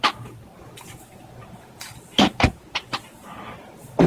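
3D-printed plastic deck boxes clacking against the table and each other as they are set down and stacked. There is a light click near the start, a cluster of four quick clacks midway, and one more near the end.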